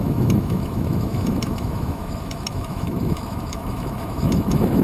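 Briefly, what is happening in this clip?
Wind buffeting and road rumble on a bike-mounted GoPro Hero 2 while riding, with a few faint rattling clicks.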